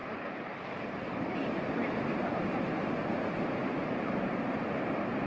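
Sea surf breaking and washing up the shallows, a steady rushing of water. It cuts out to silence for a moment just before the end.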